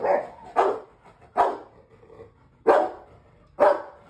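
Rottweiler barking: about five loud, deep barks at uneven intervals, with short gaps between them.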